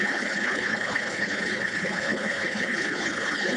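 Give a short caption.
Low hum of idling safari vehicle engines under a steady high-pitched drone.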